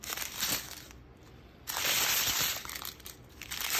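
Small plastic bags of square resin diamond-painting drills being handled, the plastic crinkling and the tiny drills rattling inside, in three short bursts.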